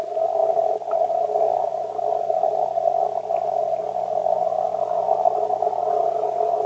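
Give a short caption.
Muffled, steady underwater hum picked up through an action camera's sealed waterproof case.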